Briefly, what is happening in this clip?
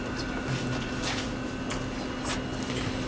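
Steady mechanical room hum with small clicks and knocks scattered through it.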